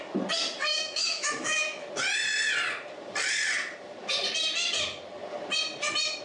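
Pulcinella's puppet voice made with a swazzle: a string of short, high-pitched squawking cries, some arching up and down in pitch, with one longer held cry about two seconds in.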